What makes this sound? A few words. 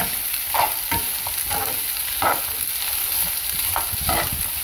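stir-frying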